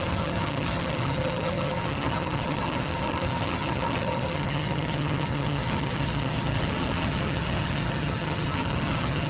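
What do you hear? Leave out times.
Triumph TR6's 2.5-litre straight-six idling steadily, with air drawn in through an airflow meter held over a Zenith-Stromberg carburetor intake while the twin carbs are balanced and the idle set.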